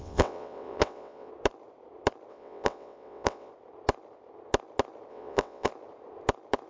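Beretta APX 9mm striker-fired pistol being fired in a rapid string of about thirteen shots, each with a short echo tail. The shots come at an even pace just over half a second apart, then turn to quick pairs of double taps in the second half.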